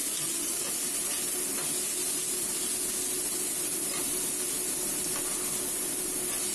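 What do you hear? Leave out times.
Chopped chicken and green onion sizzling in hot oil in a nonstick frying pan, stirred with a spatula that clicks and scrapes against the pan.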